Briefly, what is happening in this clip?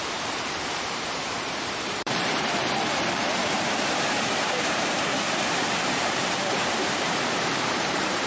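Small waterfall and rocky stream rushing steadily.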